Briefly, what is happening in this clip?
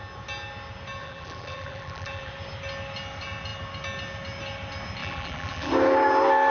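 Steam locomotive whistle on an approaching double-headed steam train.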